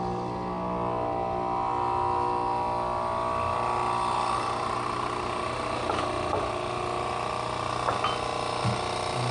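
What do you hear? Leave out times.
Turmix Nespresso capsule machine's vibration pump buzzing steadily as it pushes descaling solution through the machine.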